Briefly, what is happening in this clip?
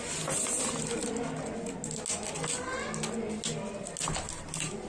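Crinkling and crackling of a small chocolate biscuit's wrapper being peeled open by hand, in scattered sharp crackles.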